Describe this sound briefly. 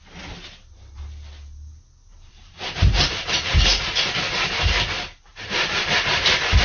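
Long aluminium level scraped back and forth over a sand-and-cement shower mortar bed, screeding it to slope toward the drain. A few light scrapes come first.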